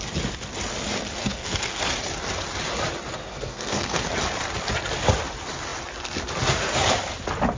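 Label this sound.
plastic wrapping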